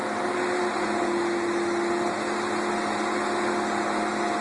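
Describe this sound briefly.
Monk 36 trawler's inboard diesel engine running at low speed as the boat motors out of its slip, a steady hum whose pitch shifts slightly now and then.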